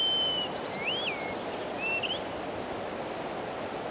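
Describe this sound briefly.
Greater pewee calling.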